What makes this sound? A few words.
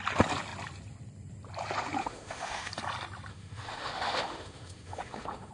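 water splashing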